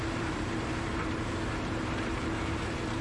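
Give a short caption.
Heavy diesel engines and a snowblower running steadily while snow is blown into a dump truck: a constant engine drone with a steady low hum and an even rushing noise.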